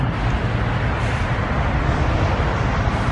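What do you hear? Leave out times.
Heavy diesel trucks towing trailers, including log trucks, driving past one after another. Their engines and tyres swell and fade as each one goes by.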